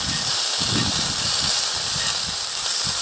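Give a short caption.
Food frying in a stainless steel pan on a portable gas stove: a steady sizzle that starts suddenly as the food goes into the hot pan.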